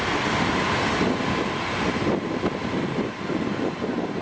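Steady wind rush and buffeting on the microphone on the open deck of a ferry underway, mixed with the ship's engine drone and the water.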